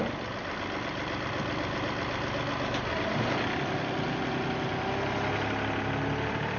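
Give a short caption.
John Deere 2038R compact tractor's three-cylinder diesel running as the front loader bucket is worked over freshly ground stump chips, the engine pitch rising and falling.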